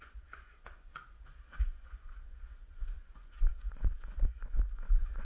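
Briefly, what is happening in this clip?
Footsteps on stone paving heard through a head-mounted action camera.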